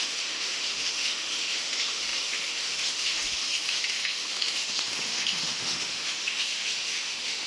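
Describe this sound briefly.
Steady rain falling on wet concrete lanes and puddles, an even hiss throughout, with a few soft low thumps now and then.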